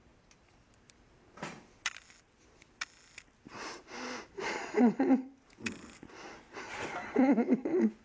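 A man groaning and gasping through a mouthful of canned monkey food, with breathy wheezes and sniffs: a reaction to its bad taste. Two louder groaning stretches come in the second half.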